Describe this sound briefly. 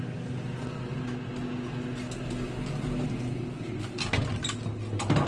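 Steady electrical hum of a Delaware hydraulic elevator.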